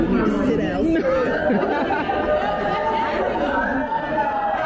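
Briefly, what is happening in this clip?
Many people talking at once: steady, overlapping crowd chatter with no single voice standing out.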